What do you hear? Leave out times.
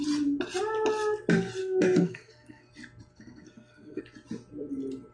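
Eating sounds: a metal fork clinking and scraping on a ceramic plate while twirling noodles, with chewing and other mouth noises.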